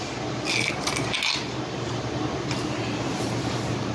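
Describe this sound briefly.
Metal spoon clinking and scraping against a stainless steel bowl of mashed boiled potatoes.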